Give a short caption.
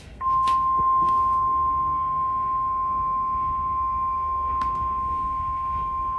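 NOAA Weather Radio weekly test: a brief burst of warbling data tones.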